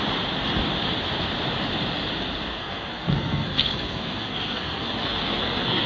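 Small waves breaking and washing against the foot of a slipway, with wind on the microphone. Two light knocks come a little past halfway.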